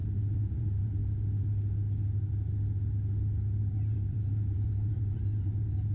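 Turboprop airliner engines and propellers heard from inside the cabin: a steady, loud drone with a strong low hum.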